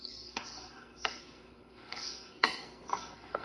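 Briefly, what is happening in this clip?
Metal cake server clinking and scraping against a glass pie dish as a piece of cake is cut and lifted out: a series of sharp clinks.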